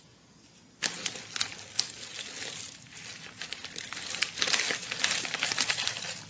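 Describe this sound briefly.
A plastic bag of shredded cheese crinkling as it is handled and shaken out over a bowl.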